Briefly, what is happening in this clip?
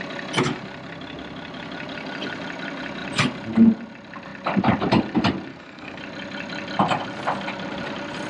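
1976 International Harvester 1566 tractor's six-cylinder turbo diesel idling steadily.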